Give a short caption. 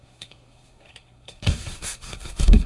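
Trading-card packs being handled on a table.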